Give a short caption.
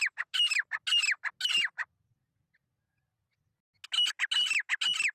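Caged grey francolins (teetar) calling.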